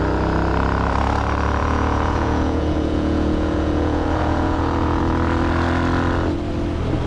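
Motorcycle with a full-system aftermarket exhaust running steadily on light throttle while riding, the rider holding the revs down to pass quietly.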